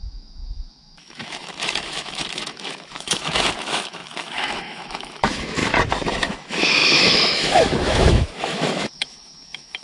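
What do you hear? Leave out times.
Plastic bag crinkling and rustling as hands twist and knot it shut.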